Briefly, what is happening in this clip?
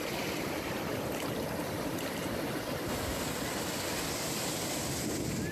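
Sea surf washing steadily onto a sandy beach, with wind on the microphone.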